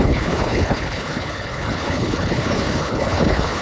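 Amtrak stainless-steel passenger cars passing close by at speed: a steady rushing noise of steel wheels on rail, with irregular clatter.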